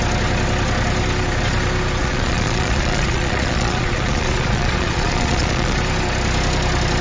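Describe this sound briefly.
A motor running steadily, with an even low hum and no change in speed.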